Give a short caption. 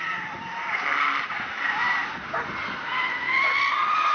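Cars driven hard on a race track in a run of short clips cut together. Engines rev up and down as they pass, and tyres squeal with a wavering high pitch through the corners. The sound changes abruptly at each cut.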